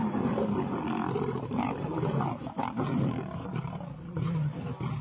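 Several lions growling and roaring over one another without a break as they fight among themselves within the pride.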